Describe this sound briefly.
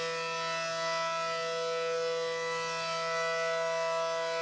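Allertor 125 rotating outdoor warning siren sounding a steady alert tone on test, holding one pitch throughout. Its loudness swells and fades slowly as the horn sweeps around.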